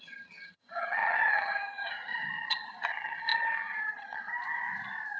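Rooster crowing, a long drawn-out call starting about half a second in, with a few faint clicks of crab shell being picked apart by hand.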